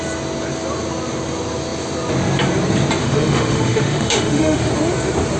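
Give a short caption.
Metal spatula scraping and clicking on a flat steel toast griddle.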